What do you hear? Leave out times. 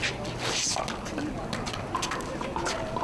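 Scattered sharp pops of pickleball paddles hitting plastic balls on surrounding courts, irregular and overlapping, with faint voices in the background.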